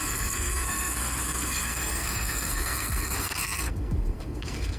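A 3D printing pen's small filament feed motor whirring steadily as it draws PLA filament in. It stops after about four seconds, with a click just before it cuts off.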